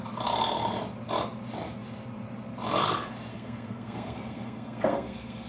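Snoring from a sleeping person: a few loud, rasping snores a couple of seconds apart, the last one short and sharp, over a steady low electrical hum.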